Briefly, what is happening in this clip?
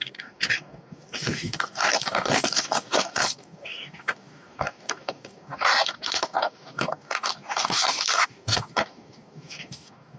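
Plastic wrapping being torn and crinkled and cardboard packaging handled as a sealed trading-card box is opened by gloved hands, in irregular bursts of tearing and rustling.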